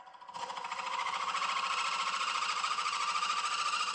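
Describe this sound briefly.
Milling machine boring the 1 3/8-inch high-pressure cylinder of a cast-iron model cylinder block.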